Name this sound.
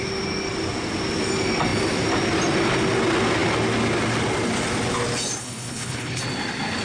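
freight train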